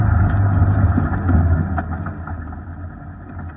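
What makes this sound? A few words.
vehicle engine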